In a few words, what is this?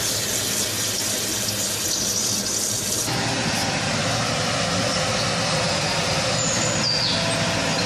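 water tap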